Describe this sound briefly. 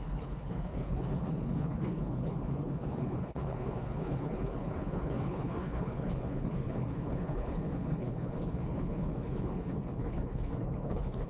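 Volvo B11R coach driving on the road, heard from the driver's cab: a steady low diesel-engine and road rumble.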